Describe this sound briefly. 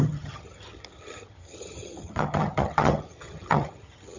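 Scattered soft knocks and rubbing sounds in a small room, irregularly spaced.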